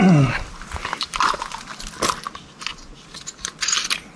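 Scattered light clicks and rustling from .410 shotgun shells being handled and loaded by hand.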